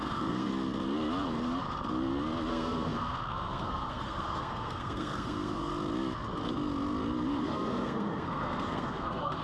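2017 KTM EXC 300 two-stroke enduro bike engine running hard under way, its pitch rising and falling repeatedly as the throttle is worked, over a steady rough rush of noise.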